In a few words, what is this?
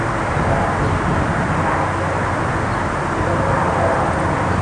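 diesel locomotive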